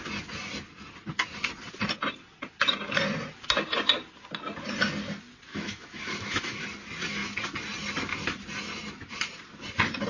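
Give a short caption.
Handling noise of a steel tube on a wooden workbench and in a steel bench vise: irregular clinks and knocks of metal on metal and on wood, with scraping and rubbing as the tube is slid into place and the vise is closed on it.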